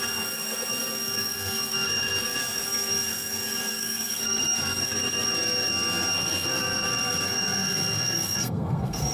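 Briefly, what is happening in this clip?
Ryobi electric pressure washer running steadily: its motor and pump give a high whine with several steady tones over the hiss of the spray hitting concrete.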